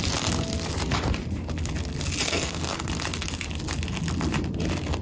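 Hands tearing apart a thick slice of toast: faint crackling of the crisp toasted crust and soft tearing of the crumb, with little crackles scattered throughout.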